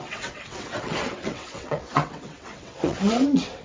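Cardboard and plastic packaging rustling and scraping as it is handled and pulled out of a box. About three seconds in comes a short vocal sound, rising then falling in pitch.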